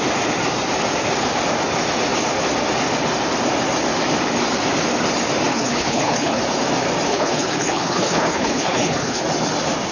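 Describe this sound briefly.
Goods train of covered wagons rolling across a girder bridge: a loud, steady rumble with wheel clatter on the rails.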